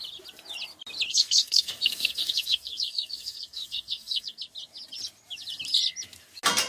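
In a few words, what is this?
chicks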